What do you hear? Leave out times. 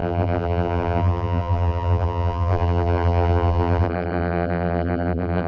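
Motorcycle engine running under way with wind noise on the microphone.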